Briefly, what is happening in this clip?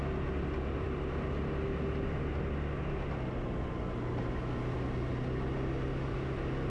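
Vehicle engine running at a steady speed while on the move, its drone holding level in pitch.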